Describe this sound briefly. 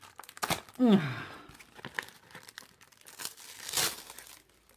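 Paper and clear plastic wrapping crinkling and tearing as a bundle of handmade artist trading cards is unwrapped by hand, in a string of short rustles and rips.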